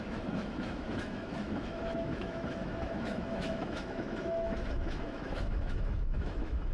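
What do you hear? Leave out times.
Isle of Man Railway No. 12 Hutchinson, a Beyer Peacock 2-4-0 tank engine, running with a rapid, steady beat and hiss.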